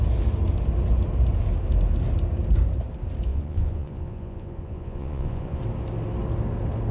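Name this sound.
car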